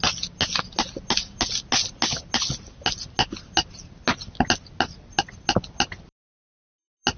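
A quick run of sharp taps, about three a second and slightly uneven, that stops suddenly about six seconds in, with one last tap near the end.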